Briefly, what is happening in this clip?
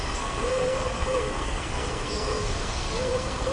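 A bird calling in woodland.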